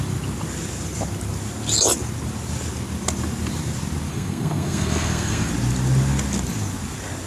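Mukbang eating sounds: a short, loud sucking intake of air at the mouth about one and a half seconds in, then faint soft squishing as a ripe mango is peeled and squeezed by hand, over a low steady hum.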